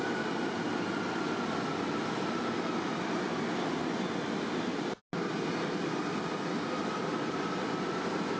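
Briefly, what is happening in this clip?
Manila MRT Line 3 light-rail trains (ČKD Tatra cars) running at an elevated station: a steady loud rumble of wheels on rail with a high whine that drifts slowly in pitch.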